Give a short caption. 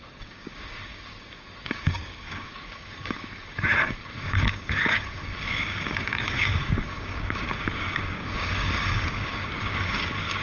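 Rossignol Soul 7 skis scraping and hissing over firm, wind-textured snow.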